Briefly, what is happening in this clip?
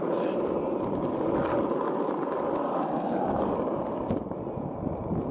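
Skateboard wheels rolling over rough asphalt: a steady grinding rumble.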